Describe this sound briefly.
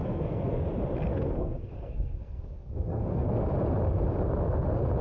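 Airflow rushing over the microphone of a camera on a tandem paraglider in flight.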